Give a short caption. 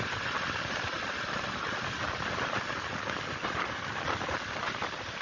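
Motorbike engine running steadily while riding along a road, with wind rushing over the microphone.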